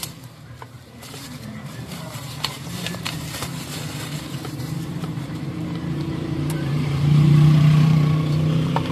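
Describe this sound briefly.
Clear plastic wrapping and bubble wrap crinkling and crackling in irregular bursts as they are handled, with knocks from a cardboard box.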